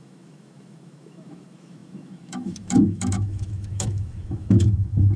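Thumps and sharp knocks on an aluminium jon boat as a person moves about the deck and handles gear, over a low rumble carried through the hull. They begin about two seconds in, with the loudest knocks near the middle and toward the end.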